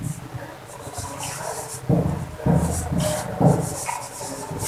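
Marker pen writing on a whiteboard: a few faint, short strokes of the felt tip rubbing across the board, beginning about two seconds in.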